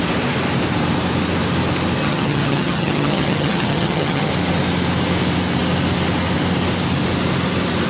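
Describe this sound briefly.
Combine harvester running close by while its unloading auger pours threshed wheat into a trailer: a steady engine drone under an even rushing noise, holding unchanged throughout.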